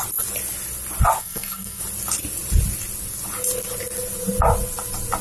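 Wooden spatula stirring a dry vegetable fry in a nonstick pan: irregular soft scrapes and taps against the pan, with one sharper knock about three-quarters of the way through.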